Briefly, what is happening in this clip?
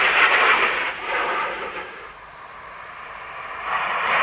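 Jet noise of a low-flying Panavia Tornado with twin RB199 turbofans passing close.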